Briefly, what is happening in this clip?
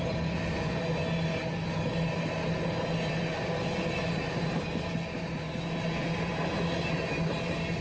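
Cars of an empty rock train rolling past close by: a loud, steady rumble of steel wheels on rail, with a steady low hum and fainter steady ringing tones over it.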